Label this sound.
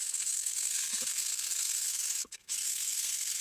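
sandpaper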